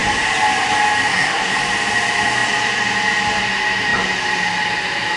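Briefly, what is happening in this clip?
Running sound inside an Odakyu 8000 series electric train, a renewed motor car with fully enclosed traction motors, at moderate speed: a steady hum with a few faint clicks from rail joints.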